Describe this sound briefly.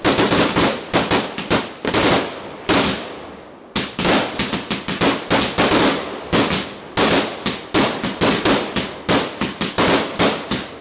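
Aerial fireworks going off in a rapid, near-continuous string of loud bangs, with a few short lulls.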